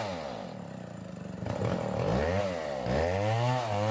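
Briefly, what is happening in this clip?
Two-stroke chainsaw engine revved hard over and over.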